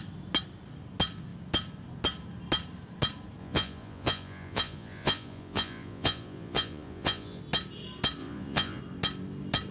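Hand hammer striking a steel meat cleaver blade on an anvil in a steady rhythm of about two blows a second, each blow with a short metallic ring.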